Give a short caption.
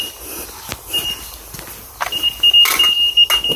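Laser receiver on a levelling staff beeping: a couple of short high beeps.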